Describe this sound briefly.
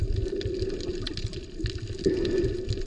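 Sea water heard underwater through an action camera's waterproof housing: a steady, low, muffled rush with irregular surging swells as the water moves around the camera.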